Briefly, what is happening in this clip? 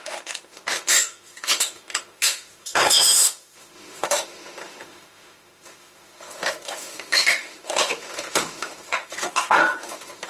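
Restored TANG 300 tin snips cutting thin sheet metal: a quick, irregular series of sharp metallic snips and clicks, with a few louder, longer crunching bursts.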